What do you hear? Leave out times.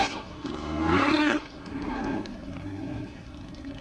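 Formula Offroad hillclimb buggy's engine revving hard in repeated surges, its pitch rising and falling as it climbs.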